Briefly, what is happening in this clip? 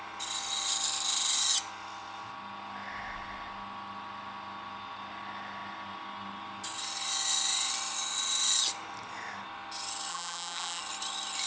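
Electric grinder running steadily as excess metal is ground off a warm knife part.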